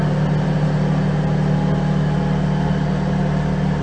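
Steady low hum of a machine running, with no other events.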